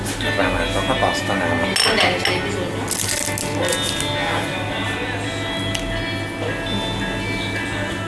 Kaffeebar, Dolce, Süsses, Amaretti, Café lungo, Panforte, Grappa